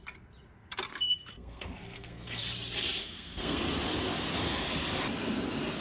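Coins dropping into a self-serve car wash coin box, with a few clicks and two short high beeps. From about two and a half seconds in, a high-pressure wash wand sprays water hard and steadily against an aluminium boat hull and its trailer.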